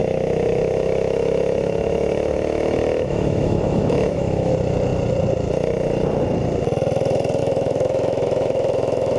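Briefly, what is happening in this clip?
Predator 212 single-cylinder four-stroke engine of a Doodlebug mini bike running under way as the bike is ridden, heard loud and close from on the bike.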